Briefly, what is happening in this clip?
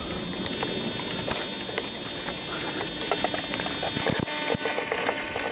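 Handling noise from a handheld camcorder: scattered clicks and knocks over a steady background.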